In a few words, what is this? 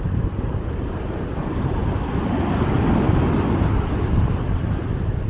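ocean waves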